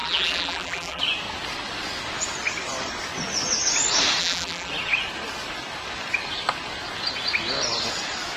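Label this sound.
songbirds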